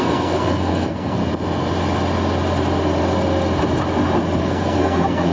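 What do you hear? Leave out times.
Bobcat S630 skid steer loader's diesel engine running steadily under load while the machine is driven and its lift arms and bucket are worked.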